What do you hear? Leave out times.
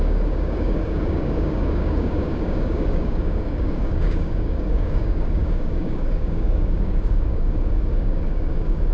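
Steady low rumble of a double-decker bus in motion, heard from the upper deck: engine and road noise carried through the cabin.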